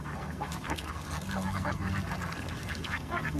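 A flock of ducks on the water calling softly, a steady scatter of many short, quiet quacks and chatter.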